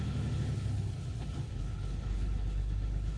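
Truck engine and road noise heard from inside the cab while driving: a steady low drone, with a short click at the start. The deepest part of the rumble grows stronger about one and a half seconds in.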